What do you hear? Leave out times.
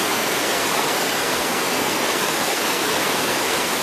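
Whitewater rapids rushing: a loud, steady, even wash of water noise.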